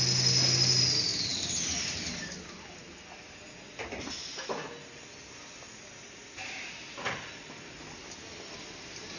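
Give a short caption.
Toilet paper production line machinery running with a steady hum and high whine.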